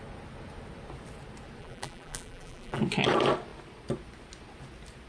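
Small metal keychain hardware being handled: a few light clicks, with one brief louder rattle about three seconds in as a split ring is worked onto a charm.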